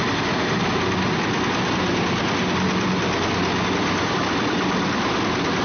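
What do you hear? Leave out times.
Kubota DC-70 combine harvester's diesel engine running steadily as it cuts and threshes ripe rice, mixed with the engine of a tracked rice-sack carrier running close alongside.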